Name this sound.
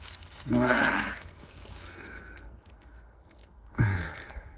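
voice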